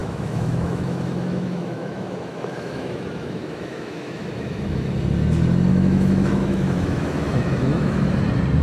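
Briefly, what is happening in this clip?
Engines of off-road 4x4 SUVs driving along a dirt track toward the camera, engine pitch rising and falling repeatedly as they rev and ease off.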